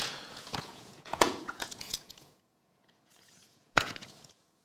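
Light handling of trading cards on a table: a few soft clicks and rustles, then a single sharp knock about four seconds in as a card or card holder is set down.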